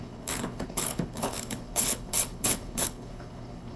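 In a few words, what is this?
ratchet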